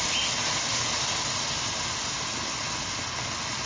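A stream of hot water pouring into a pot of fried meat and garlic, a steady hiss that slowly grows quieter as the pot fills.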